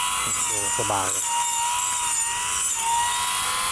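OSUKA OCGT407 cordless grass trimmer's brushless motor running a small circular saw blade through tough grass stems. It makes a steady high whine over a hiss, and the pitch wavers slightly as the blade bites into the clump.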